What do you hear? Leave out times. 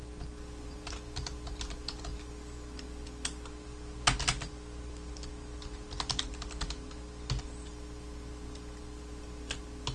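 Typing on a computer keyboard: irregular bursts of keystrokes with pauses between them, over a steady low electrical hum.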